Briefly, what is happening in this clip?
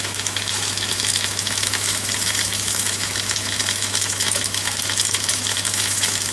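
Sugar-coated banana spring rolls (turon) frying in hot oil in a pan.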